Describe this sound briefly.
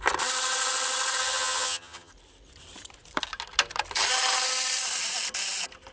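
Socket tool on a long extension with a swivel, loosening the 8 mm bolts of a fuel pump retaining plate.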